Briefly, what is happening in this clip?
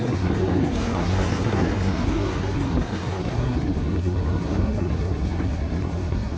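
Steady rumble and rattle of a karakat (homemade low-pressure-tyre ATV) rolling over a rough dirt track while towed behind a UAZ van, its own engine out of action from a carburetor fault.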